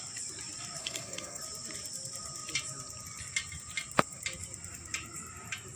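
Steady high-pitched trilling of night insects such as crickets, with scattered light ticks and clicks over it and one sharper click about four seconds in.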